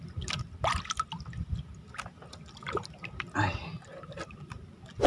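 Water splashing and dripping at a small wooden outrigger canoe as a wet handline is pulled in by hand, with scattered small knocks and one sharper knock about four and a half seconds in.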